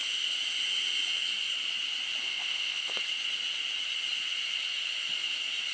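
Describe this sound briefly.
Steady, high-pitched insect chorus droning without a break.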